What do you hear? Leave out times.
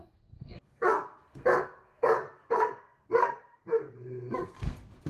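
Dog barking repeatedly.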